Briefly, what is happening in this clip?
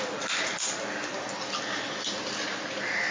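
A man eating rice and curry with his fingers, close to the microphone: wet chewing and lip-smacking clicks, many short ones in uneven succession, with soft squishing of rice gathered in the hand.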